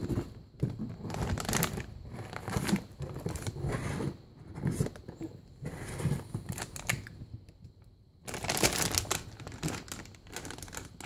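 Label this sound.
foil bag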